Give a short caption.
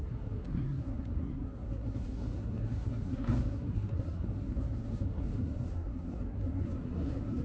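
Steady low rumble of a car's engine and tyres, heard from inside the cabin while driving slowly over a rough, broken dirt road.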